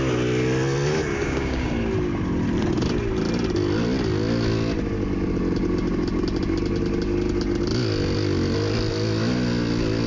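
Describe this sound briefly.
Dirt bike engine running hard along a trail, its pitch rising and falling again and again as the throttle is opened and closed.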